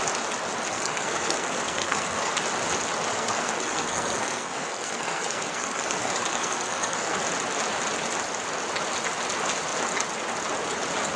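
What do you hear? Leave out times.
Rain falling on a tin roof as a steady, dense hiss.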